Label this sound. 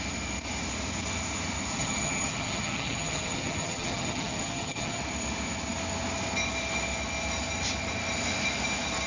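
diesel locomotive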